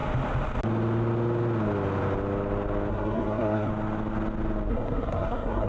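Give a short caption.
Loud, steady engine noise.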